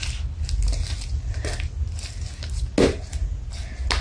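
Green slime being stretched and kneaded by hand, with faint sticky crackling. Two sharp pops stand out, about three seconds in and again a second later.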